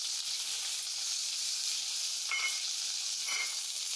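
Sliced shallots sizzling steadily in hot coconut oil, just added to a tempering of mustard seeds, dried red chillies and curry leaves in an aluminium wok.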